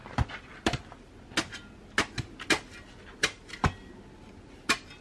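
Steel digging bars driven into hard, stony soil by several workers, giving about nine sharp, uneven strikes spaced roughly half a second apart as the ground is broken up by hand.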